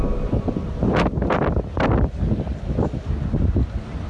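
Wind buffeting the microphone on an open ship deck: a steady low rumble with several sharp gusts in the first half.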